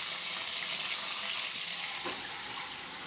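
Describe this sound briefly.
Washed chicken pieces sizzling as they hit hot oil in a kadai: a loud hiss that starts at full strength and slowly dies down.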